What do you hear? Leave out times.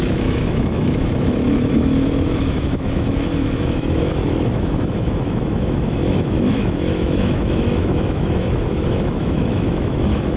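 Dirt bike engine running while being ridden along a trail, its note rising and falling as the throttle changes.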